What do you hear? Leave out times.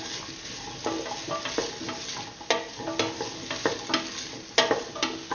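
Chopped potato, carrot and onion pieces sizzling as they are sautéed in a metal pan.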